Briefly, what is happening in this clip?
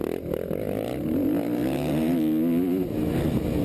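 Motocross bike engine at race pace, heard close up from the bike itself, its revs climbing and dropping over and over as the rider works the throttle and gears.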